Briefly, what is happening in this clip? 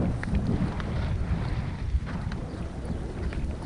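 Wind rumbling on the camera microphone of a rider on a horse moving at pace over grass, with the horse's hoofbeats and scattered light clicks over it.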